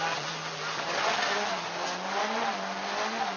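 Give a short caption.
Drift car's engine heard from inside the cabin, held at high revs with the throttle worked up and down as the car slides, over loud tyre and road noise.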